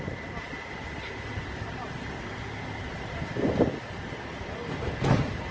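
Heavy diesel wrecker trucks running steadily under a thin, steady high whine. A short louder burst comes about three and a half seconds in, and a single sharp bang follows about a second and a half later.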